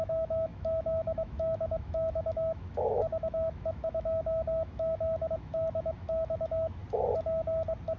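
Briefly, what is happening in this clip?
Ham radio transceiver's Morse code (CW) sidetone: a steady single tone keyed on and off in dots and dashes as the operator calls CQ. Short patches of hissy receiver band noise come between the keyed stretches.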